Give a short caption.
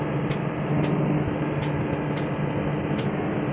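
Heavy diesel engine of an excavator running steadily, a constant drone.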